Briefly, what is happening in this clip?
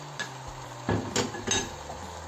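Utensil clinking and knocking against a dish and the cooking pan as scrambled egg is added to fried rice.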